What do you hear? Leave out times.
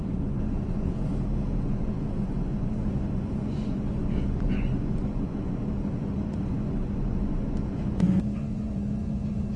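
Class 156 Sprinter diesel multiple unit moving through a station train shed, its engine and wheels making a dense rumble.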